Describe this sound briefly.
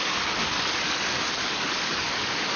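Small waterfall spilling down a limestone bluff and splashing onto the rocks below.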